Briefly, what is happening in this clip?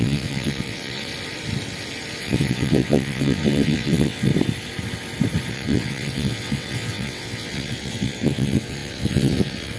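Wind buffeting the microphone.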